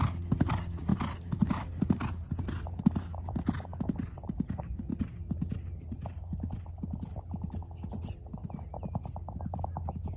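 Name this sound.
horse hooves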